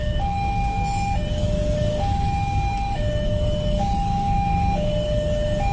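Railway level-crossing warning alarm sounding a steady two-tone hi-lo signal, each tone held just under a second, over a low rumble of waiting motorcycle and truck traffic.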